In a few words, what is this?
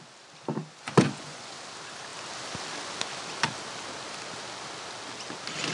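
impact driver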